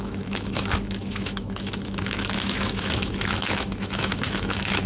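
Clear plastic cellophane sleeve crinkling as fingers peel it open around a card sheet, in quick irregular crackles.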